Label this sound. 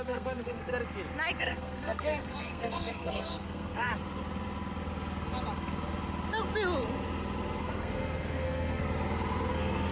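boat engine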